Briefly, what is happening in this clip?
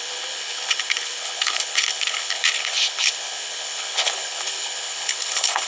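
Tiny plastic LOZ micro building bricks clicking and rattling on a wooden tabletop as they are picked through and pressed together.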